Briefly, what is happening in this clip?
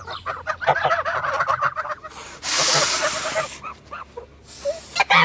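A flock of white domestic geese honking and chattering in overlapping bursts, with short pauses between them.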